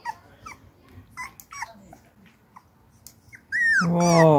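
Beagle puppy whimpering in short, faint high whines while its claws are clipped, then a loud, falling cry near the end.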